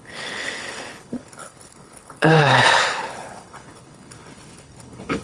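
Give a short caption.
A man breathing out.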